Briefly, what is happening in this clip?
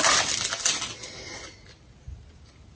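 Plastic trading-card pack wrapper being torn open and crinkled.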